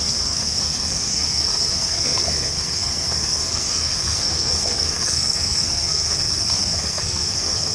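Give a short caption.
Spring water trickling thinly over rocks, under a steady high-pitched drone of insects.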